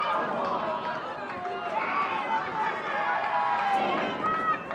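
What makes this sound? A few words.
shouting voices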